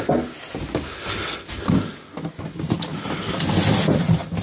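A clear plastic cake container and plastic bags being handled and set into a refrigerator: a few sharp plastic knocks and clunks, the loudest about two seconds in, then crinkling plastic rustle from about three seconds in.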